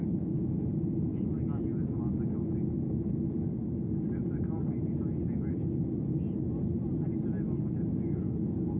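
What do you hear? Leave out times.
Steady, loud cabin noise inside a Ryanair Boeing 737 climbing after take-off: jet engines and rushing air make a constant roar with a steady hum, and passengers talk faintly underneath.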